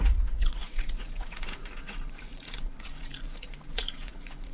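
Close-miked chewing and crunching of fast food, loudest in the first half-second, then softer chewing with a few sharp crunches again about three and a half seconds in.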